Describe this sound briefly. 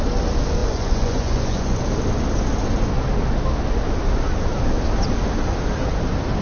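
Steady beach ambience: an even, unbroken rumble and hiss of breaking surf.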